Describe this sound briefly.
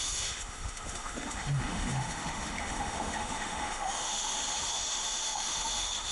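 Scuba regulator exhaust bubbling underwater as the diver breathes out.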